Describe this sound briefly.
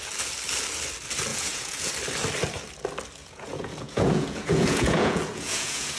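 Plastic packaging crinkling as hands unwrap a camera from bubble wrap and a clear plastic bag, in a run of rustles.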